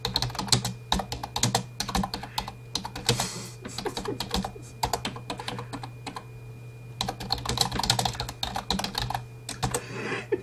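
Fast typing on a computer keyboard: quick runs of key clicks broken by short pauses of about a second near the middle.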